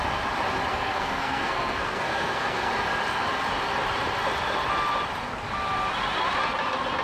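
Bulldozer's diesel engine running steadily under work. About four and a half seconds in, a reversing alarm starts beeping at an even pace, a bit over one beep a second.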